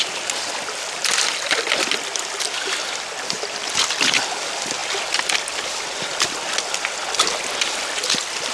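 A shallow burn running steadily over stones, full after heavy overnight rain, with irregular sharp splashes and knocks as hikers step through it with boots and trekking poles.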